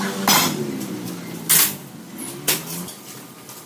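Dark oil poured from an upturned plastic bottle into a steel drain pan, with three sharp clicks and knocks, the loudest about half a second in. A low steady hum runs underneath and stops about three seconds in.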